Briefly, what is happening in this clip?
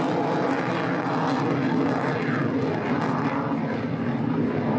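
Loud, steady jet engine noise from a twin-engined F/A-18 Hornet fighter climbing and turning overhead.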